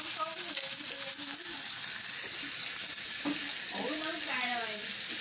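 Squid and enoki mushrooms frying in a wok: a steady sizzle, with a few short ticks from stirring.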